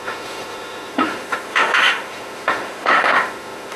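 Light clinks and rattles from the power supply's circuit board, wiring and sheet-metal case being handled during desoldering: a few short scattered knocks, loudest around two seconds in and again just after three seconds.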